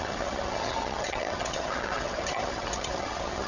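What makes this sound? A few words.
computer mouse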